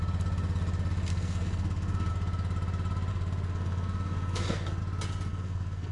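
Utility vehicle's engine running with a steady low pulse as it pulls away down a dirt trail, easing off slightly near the end. A couple of sharp clattering knocks come about four and a half seconds in.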